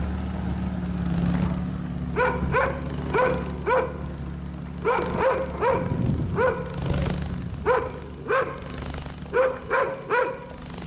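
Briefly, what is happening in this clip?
A dog barking over and over in quick runs of short barks.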